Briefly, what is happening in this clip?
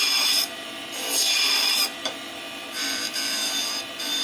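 A chisel scraping and cutting a piece of wood spinning on a wood lathe, over the lathe's steady running.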